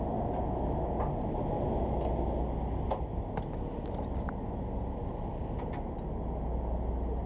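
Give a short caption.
Steady low rumble of a deep-sea fishing boat's idling engine, mixed with wind and water noise, with a few faint ticks.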